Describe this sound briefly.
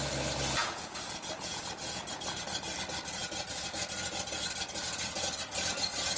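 Foxbody Mustang drag car's engine, a swapped-in 3.7 L Cyclone V6, idling and pulling away at low speed.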